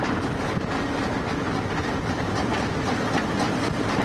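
Heritage train carriages running along the track, heard from an open carriage window: steady wheel-and-rail running noise with a quick, regular clatter.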